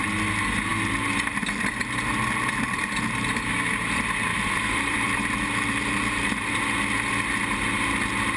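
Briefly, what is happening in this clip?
Dune buggy engine running steadily as the buggy drives across loose sand.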